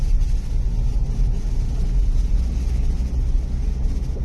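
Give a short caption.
Steady low rumble of a car driving on the road, heard from inside the cabin: tyre, road and engine noise with no sudden sounds.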